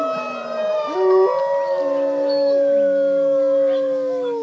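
A chorus of wolves howling. Several long howls at different pitches overlap and glide, then the last one falls in pitch and dies away near the end.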